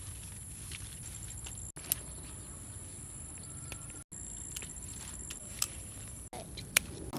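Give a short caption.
Small scissors snipping roselle calyxes from their stems.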